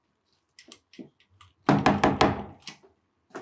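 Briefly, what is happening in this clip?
Knocking on a wooden apartment door.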